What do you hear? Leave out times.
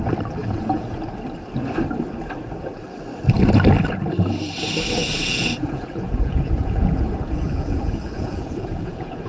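Scuba diver breathing through a regulator underwater.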